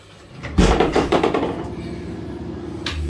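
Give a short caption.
Interior doors being opened and shut: light clicks and knocks from handles and latches.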